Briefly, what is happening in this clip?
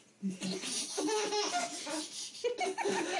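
A baby laughing in repeated belly laughs and giggles, ticklish laughter as a cat licks its toes.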